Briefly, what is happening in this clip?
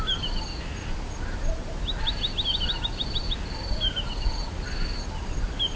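African bush ambience: several birds calling with short whistles and quick descending trills over a steadily repeating pulsed chirp of insects, with a faint fast ticking above and a low rumble underneath.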